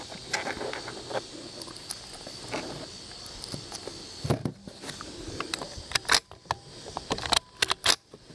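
Small metallic clicks and rattles of .22 LR cartridges being handled and loaded for a Ruger 10/22, with a dull thump about four seconds in and a few sharper clacks near the end.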